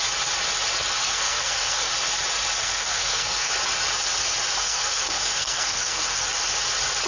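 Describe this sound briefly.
Pork neck and king oyster mushroom slices sizzling steadily on a grill pan.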